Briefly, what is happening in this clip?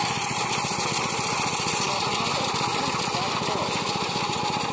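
Small engine of a motorized rice thresher running steadily, a fast even pulsing.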